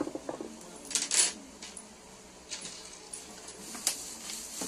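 Parts of a mesh-back office chair handled during assembly: a sharp click at the start, a quick rattle of small knocks just after, then scattered clicks and knocks of plastic and metal pieces.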